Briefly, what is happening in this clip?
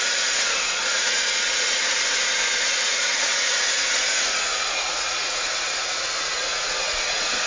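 Hand-held hair dryer running continuously.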